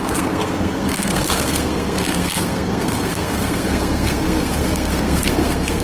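Paper sticker backing crinkling as a large adhesive sticker is rubbed and smoothed onto a car windshield, with a few sharp crackles. A steady low rumble of street traffic runs underneath.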